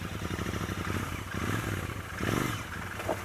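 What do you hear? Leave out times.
Royal Enfield motorcycles, an Interceptor 650 parallel twin in the lead, crawling over a rocky off-road trail in low gear, engine notes rising and falling with the throttle, with a few sharp knocks.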